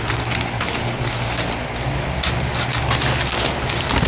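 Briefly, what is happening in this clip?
Close handling noise: clicks and rustles of fingers on the phone and a sheet of notebook paper being moved near the microphone, over a steady low hum.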